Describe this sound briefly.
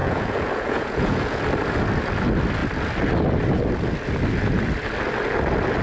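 Wind buffeting the action-camera microphone in uneven gusts, over the steady crunch and hiss of 5-inch fat-bike tyres rolling through packed snow.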